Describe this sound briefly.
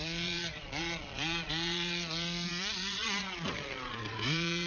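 Two-stroke gasoline engine of a 1/5 scale Rovan RC car being driven hard, its buzzing pitch rising and falling with each burst of throttle.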